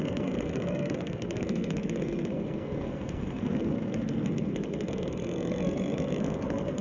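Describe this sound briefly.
Motor scooter engine running under way, mixed with wind and road noise.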